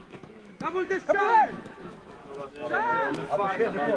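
Men shouting during play on a football pitch, in two bursts: one about a second in and another near the end.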